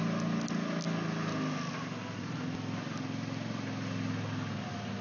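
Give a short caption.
CFMOTO Terralander 800 side-by-side's engine running steadily as it pushes a snow plow blade through the snow, with a few sharp clicks.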